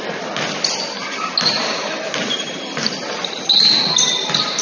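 Basketball bouncing on a hardwood gym floor, three bounces about three-quarters of a second apart, then short high sneaker squeaks on the court near the end, over a murmur of voices in the large hall.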